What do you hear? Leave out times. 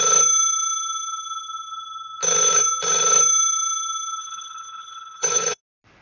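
Telephone bell ringing in a double-ring pattern.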